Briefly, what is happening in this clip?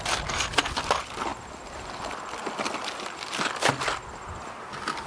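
Gear being handled on a wooden bench: irregular clicks, knocks and crinkling plastic.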